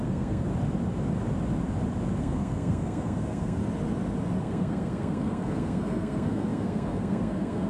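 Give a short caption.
Boeing 737-800 cabin noise on final approach: a loud, steady rush of airflow and CFM56-7B engine noise heard at a window seat over the wing.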